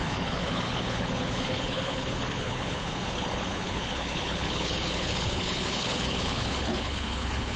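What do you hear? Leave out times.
Heavy diesel engines of tractors and a loaded semi truck running steadily.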